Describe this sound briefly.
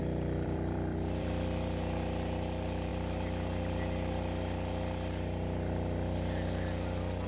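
Fire brush truck's engine running in a loud, steady drone, heard close up from the truck's rear deck.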